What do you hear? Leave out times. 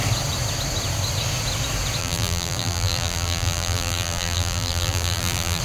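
Outdoor ambience of insects chirring in a steady high drone over a low rumble.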